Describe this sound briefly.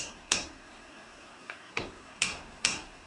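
Sharp taps on a wooden block held on top of a wooden handle, driving the handle down onto the tang of a forged curved drawknife clamped in a vise.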